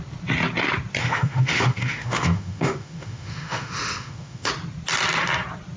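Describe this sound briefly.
Plastic water bottle handled and its screw cap twisted on, a quick run of plastic crinkles and clicks.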